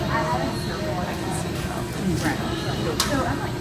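Indistinct voices of people talking in the background, with no clear words, and a single sharp click about three seconds in.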